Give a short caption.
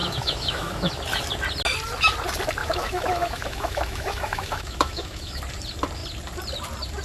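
Farmyard chickens and small birds chirping.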